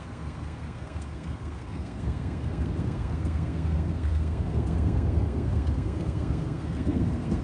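Thunder rolling: a deep, low rumble that swells about one and a half seconds in and goes on rumbling, with a few faint ticks on top.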